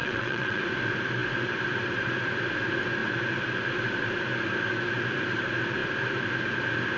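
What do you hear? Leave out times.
Steady cockpit noise of a Learjet 35A in high-altitude cruise: rushing airflow over the cockpit and the hum of its two rear-mounted Garrett TFE731 turbofans, with a steady high tone running through it.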